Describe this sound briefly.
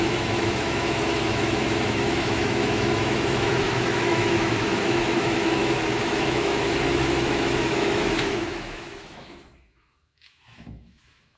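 1965 Mercury M100's 300 cubic-inch straight-six engine idling steadily.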